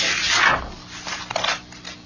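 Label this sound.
paper handling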